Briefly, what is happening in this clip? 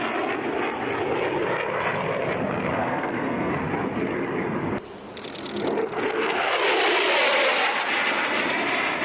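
F-16 fighter jet's engine noise as it flies past, a loud rush with a rising and falling whooshing sweep.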